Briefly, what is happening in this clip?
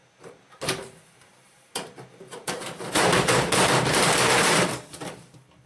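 Sheet-metal outer cover of a Sharp microwave oven being forced off by hand and with blows.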